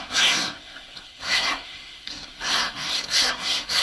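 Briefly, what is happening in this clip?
Hand hacksaw cutting a notch in a steel bar, the blade rasping on the metal. A few slow, separate strokes come first.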